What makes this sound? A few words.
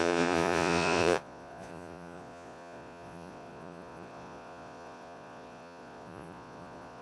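train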